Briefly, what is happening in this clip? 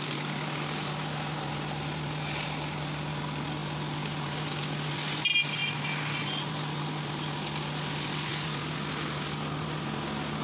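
Steady low hum over street traffic noise.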